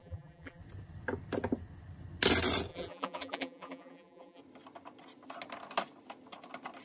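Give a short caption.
Kitchen handling sounds: ketchup squeezed from a squeeze bottle onto fried rice in a frying pan.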